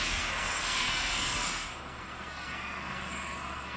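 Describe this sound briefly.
Boeing 767-300ER jet turbines whining and rumbling steadily, a continuous high whistle over a broad rush, during pushback.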